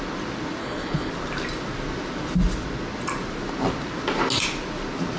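Milk pouring into a glass, then a plastic milk bottle set down on a wooden table with a thump nearly two and a half seconds in, followed by a few small clicks and taps as cake is handled on a wooden board.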